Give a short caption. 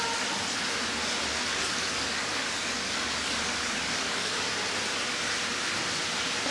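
Steady, even rushing background noise.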